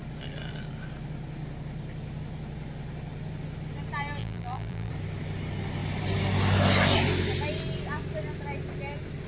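A vehicle passing close by on the road, its noise swelling to a peak about six and a half seconds in and then fading. Under it runs a steady low engine hum.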